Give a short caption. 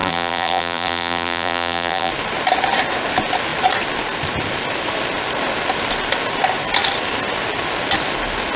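Light, irregular taps and clicks of craft work on a desk: a foam ink applicator dabbed on card and an ink pad and paper pieces being handled, over a faint steady hiss.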